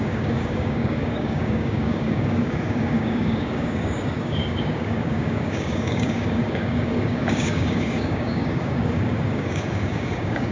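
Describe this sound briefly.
Narrowboat under way on its hybrid diesel-electric propulsion: a steady low hum over a constant rushing noise.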